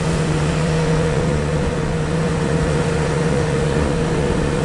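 Kawasaki ZX-10R's inline-four engine held at a steady cruising speed, one unchanging hum, under an even rush of wind noise.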